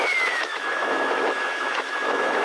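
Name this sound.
motor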